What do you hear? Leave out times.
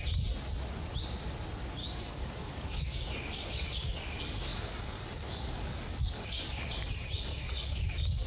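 Outdoor nature ambience.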